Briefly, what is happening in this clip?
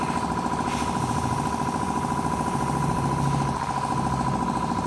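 Air compressor running steadily to feed a hot-air plastic welding machine, with a constant high whine over its hum.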